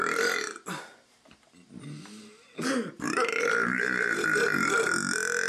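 A man belching in long, drawn-out burps. One trails off about half a second in, then comes a quieter pause with a couple of brief noises, and another long burp starts just before the middle and carries on past the end.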